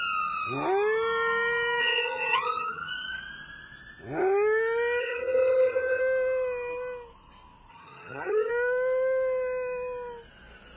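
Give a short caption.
Akita Inu howling.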